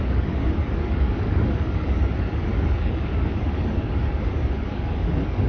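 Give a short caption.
Keikyu 600 series Toyo GTO-VVVF electric train running at speed through a tunnel, heard from inside a passenger car: a steady, loud rumble of wheels on rail, heaviest in the low end.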